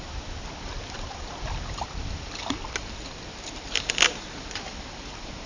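Fishing gear clicking and knocking against an aluminium boat while a hooked fish is played, over steady wind and water noise. There are a few scattered clicks, then a quick cluster of louder ones about three and a half seconds in and a single one near the end.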